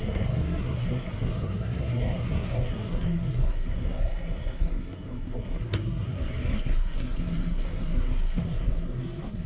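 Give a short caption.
Volvo L60H wheel loader's diesel engine heard from inside the cab while pushing snow, its revs rising and falling repeatedly.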